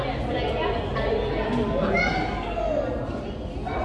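Background chatter of aquarium visitors, with children's voices among it. One high voice rises briefly about two seconds in. No single voice is close enough to make out words.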